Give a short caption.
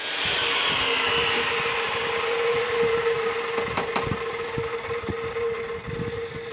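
Metal-cutting cold saw cutting through a piece of angle iron.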